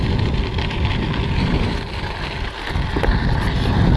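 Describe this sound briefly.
Mountain bike rolling along a crushed-stone trail: steady tyre noise on the gravel mixed with wind rushing over the camera's microphone, with small rattles from the bike.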